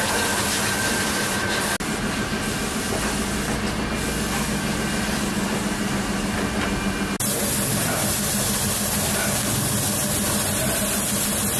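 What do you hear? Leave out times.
Body-shop work noise: a steady hiss that changes abruptly several times, with a few short knocks.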